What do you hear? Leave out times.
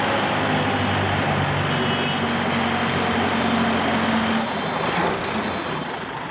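A tractor's engine running as it drives past on the road, over traffic noise.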